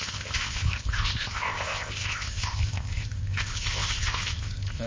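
Shallow stream water splashing and trickling in small irregular bursts as someone wades and works with their hands in it, over a steady low rumble.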